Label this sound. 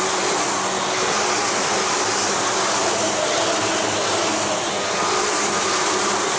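train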